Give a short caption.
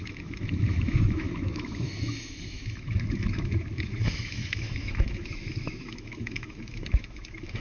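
Scuba diver breathing through a regulator underwater, heard through the camera housing.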